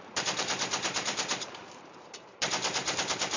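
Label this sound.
machine gun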